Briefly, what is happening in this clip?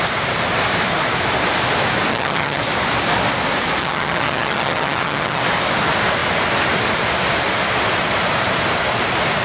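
Steady loud rushing noise, like heavy rain or hiss, with no distinct cutting strokes standing out.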